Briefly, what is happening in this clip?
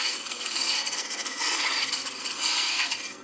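Spindle roughing gouge cutting a spinning wood blank on a lathe, making sweeping cuts to shape a cove: a steady rushing hiss of shavings coming off.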